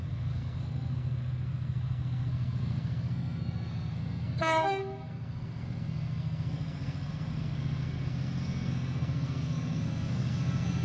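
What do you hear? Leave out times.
Chiltern Class 68 diesel locomotive's V16 engine running steadily as it pulls a train out and approaches, growing louder, with a thin whine rising in pitch.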